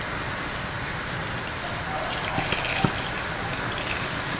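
Boiling water poured from a kettle in a steady stream into an aluminium pressure cooker, splashing onto chunks of beef shank to cover them: a faint, steady hiss of falling water.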